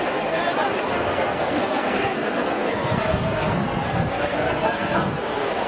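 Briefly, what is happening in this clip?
Large crowd chattering, many voices at once with no single one standing out, over the steady splash of fountain jets. Wind rumbles on the microphone now and then.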